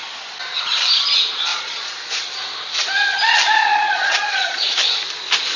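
Crackling and rustling of dry leaves and twigs, starting about half a second in, with a long, slightly arching bird call from about two and a half seconds in for a second and a half.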